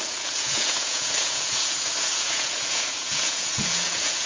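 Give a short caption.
Flaked, boiled saltfish frying in hot oil in a nonstick pan: a steady loud sizzle as it is stirred with a spatula, with a few brief knocks along the way.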